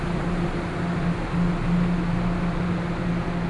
Luodong Station, Taiwan - walking out of the station
Station broadcast messages, walking out of the station, Zoom H4n+ Soundman OKM II
7 November, 08:39